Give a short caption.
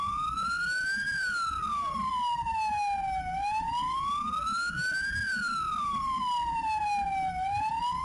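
A siren wailing.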